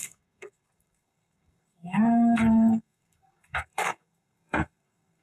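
A drawn-out voice sound, about a second long at a steady pitch, around the middle, with a few short clicks and taps from handling raw chicken pieces and kitchen scissors in a plastic colander.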